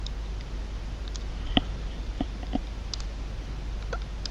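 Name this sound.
computer mouse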